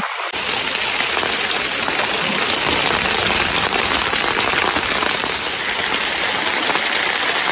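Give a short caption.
Storm wind and rain beating on a nylon camping tent, with fine pattering and flapping of the fabric.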